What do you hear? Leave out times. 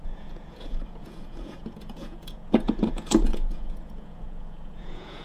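A clear plastic deli cup being handled inside a glass tarantula enclosure: light plastic scrapes and taps.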